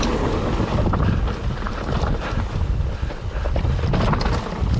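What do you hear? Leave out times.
Mountain bike descending a dirt forest trail at speed. Wind buffets the microphone, the tyres rumble over the dirt, and the bike rattles and knocks over bumps.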